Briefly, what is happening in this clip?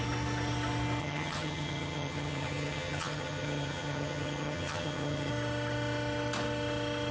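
Dodge Caliber's engine running with a steady hum.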